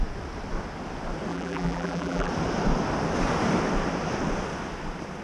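A wave breaking and washing up a gravel beach. Its rush swells to a peak about three and a half seconds in and fades near the end, with wind rumbling on the microphone.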